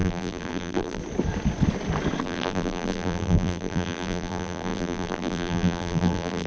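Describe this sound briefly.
Bicycle being ridden over rough ground.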